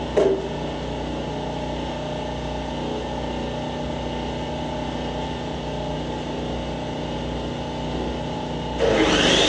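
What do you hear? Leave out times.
A steady mechanical hum.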